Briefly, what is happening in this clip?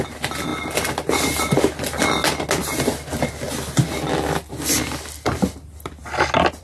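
Packing tape being picked at and torn off a cardboard box, with the cardboard flaps rustling and scraping as it is opened.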